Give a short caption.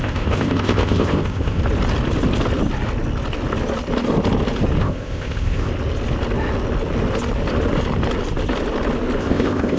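Mountain bike being ridden down a dirt trail: steady tyre and wind noise on the microphone, with frequent knocks and rattles from the bike over the rough ground.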